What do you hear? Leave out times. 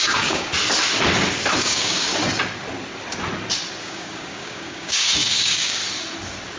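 Paper-tube machine at work: repeated bursts of air hiss.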